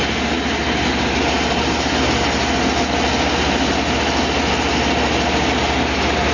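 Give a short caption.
TM-400 turbo mill running steadily as it grinds rubber film offcuts fed into its hopper.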